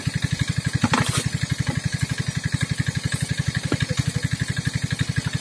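A small engine running steadily with an even, rapid chugging of about ten beats a second. A short swish of noise cuts in about a second in.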